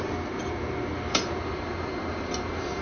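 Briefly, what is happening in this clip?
Steel being worked with hand tools over a steady workshop hum.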